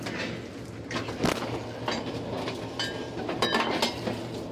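Steady drone of a ship's engine under the rush of wind and rough water along the hull, with several sharp clinks and knocks, the loudest about a second in.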